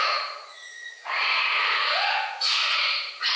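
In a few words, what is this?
animal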